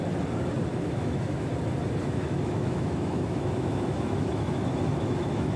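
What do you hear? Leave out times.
Class 50 diesel locomotive 50008 'Hanson & Hall' with its English Electric 16CSVT V16 diesel engine running steadily at idle, heard close beside the engine-room grilles.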